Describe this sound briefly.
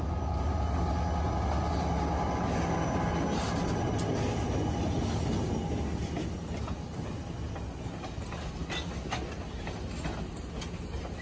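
Diesel-hauled passenger train passing close by.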